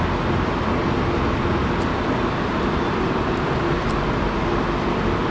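Steady, even background noise with a faint low hum running under it, and a couple of faint ticks.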